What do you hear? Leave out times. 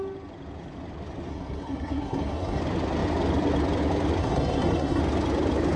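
DE class diesel-electric shunting locomotive DE 1429.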